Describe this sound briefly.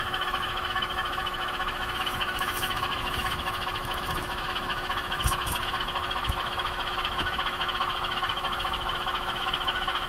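HO scale model diesel switcher running under a sound decoder, its small onboard speaker giving a steady rattling diesel engine sound, with a few faint clicks from the wheels and track.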